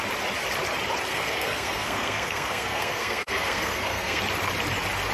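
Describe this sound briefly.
Creek water running steadily, an even rushing wash.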